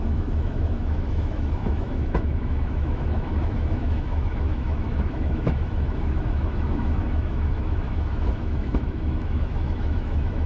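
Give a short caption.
Class 205 'Thumper' diesel-electric multiple unit's English Electric four-cylinder diesel engine running with a steady, rapid low throb, over the train's steady running noise.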